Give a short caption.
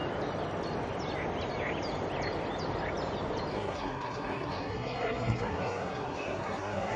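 Dawn riverside ambience: many birds chirping over a steady background noise, with faint high steady buzzing.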